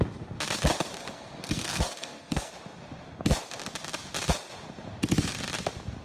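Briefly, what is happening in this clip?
Winda 'Zero To Hero' 44-shot multi-effect firework cake firing.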